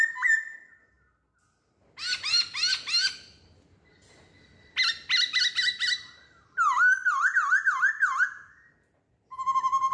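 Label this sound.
laughingthrush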